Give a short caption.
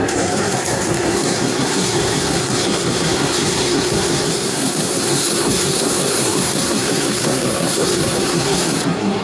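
Stick (shielded metal arc) welding on steel plate.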